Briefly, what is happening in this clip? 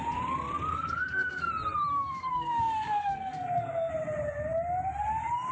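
Ambulance siren.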